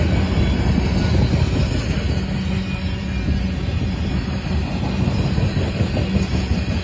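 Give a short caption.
Tank cars of a long freight train rolling past: a steady rumble of steel wheels on rail.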